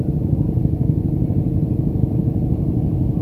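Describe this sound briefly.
A steady low rumble with a faint drone in it, unchanging in level.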